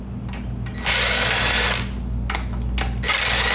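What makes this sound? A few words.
power driver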